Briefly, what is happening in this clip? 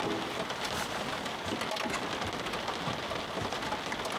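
Heavy rain beating on a Land Rover Discovery 4, heard from inside the car: a dense steady hiss full of sharp drop hits.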